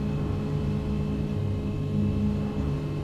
room, Novigrad, Croatia - wind instrument
room as wind instrument, refrigerator, with my soft contribution while opening/closing the doors
13 September 2012